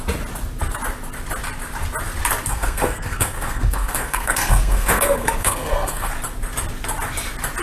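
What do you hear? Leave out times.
Table tennis balls being hit in rallies at several tables at once: a steady scatter of short, sharp, irregular clicks of ball on bat and table, with voices talking in the background.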